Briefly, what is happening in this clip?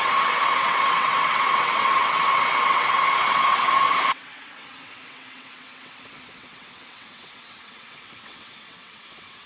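Jet turbine running steadily near a B-52 bomber: a loud, even, high-pitched whine over a rushing hiss.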